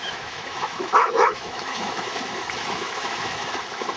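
A dog barks twice in quick succession about a second in, at a ball about to be thrown for fetch, over the steady wash of small lake waves on the shore.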